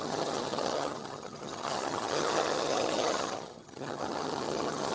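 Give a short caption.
Skis carving turns on groomed corduroy snow, with wind rushing over a helmet-mounted microphone.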